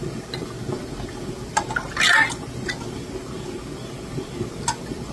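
Metal canning lids and rings clicking against glass mason jars as they are set on, with one sharp clink about two seconds in and lighter clicks around it.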